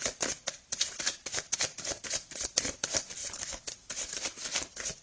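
Tarot deck being shuffled by hand: a quick, uneven run of card clicks that stops near the end.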